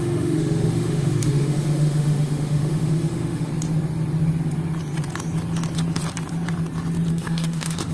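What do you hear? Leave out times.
Thin plastic packaging crinkling and crackling as a bag of toy tools is pulled open.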